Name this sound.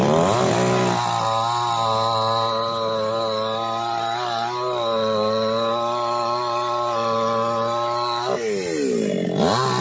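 chainsaw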